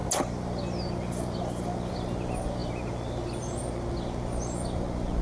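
A bald eagle sneezing once, a short sharp burst about half a second in. Small birds chirp faintly throughout over a steady low hum.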